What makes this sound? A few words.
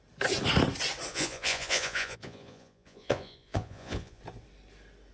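scraping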